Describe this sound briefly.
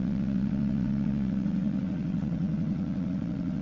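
Forklift engine running steadily while the forklift's mast lifts an engine cylinder block.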